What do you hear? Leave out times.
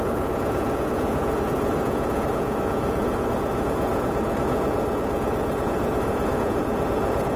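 Diesel engines of a South West Trains Class 159 diesel multiple unit running steadily as the train moves slowly out of the platform: an even, unchanging drone with a few steady tones.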